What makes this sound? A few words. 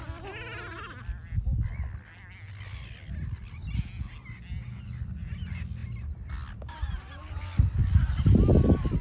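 gull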